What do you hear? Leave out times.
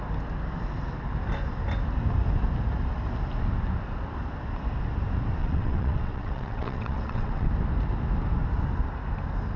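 Riding a bicycle through city traffic with the camera mounted on the bike: steady wind and road rumble.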